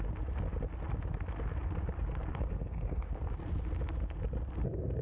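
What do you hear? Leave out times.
Steady wind rumble over the microphone on a moving bicycle, mixed with tyre and road noise.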